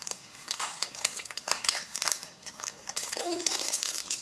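Foil Pokémon booster pack wrapper crinkling and crackling in the hands as it is handled, in scattered small crackles.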